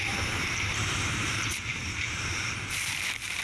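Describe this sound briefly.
Stand-up jet ski running flat out over choppy water.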